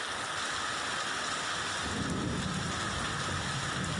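Heavy rain pouring steadily onto a waterlogged road. About halfway through, a low rumble comes in and carries on underneath the rain.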